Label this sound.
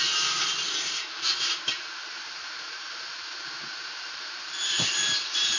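table saw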